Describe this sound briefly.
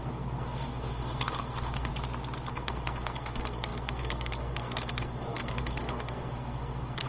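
Bakery kitchen work.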